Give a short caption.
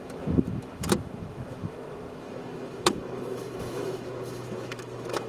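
A steady low mechanical hum, with several sharp clicks and knocks.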